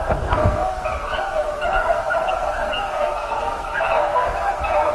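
A pack of deer hounds baying in chorus while running a deer's trail, many drawn-out bawls from several dogs overlapping.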